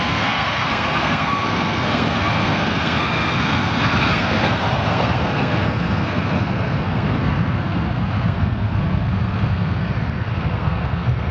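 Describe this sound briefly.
Airbus A330-300's Rolls-Royce Trent 700 turbofans at takeoff thrust on the takeoff roll.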